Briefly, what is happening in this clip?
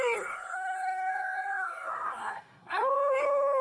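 Husky puppies howling.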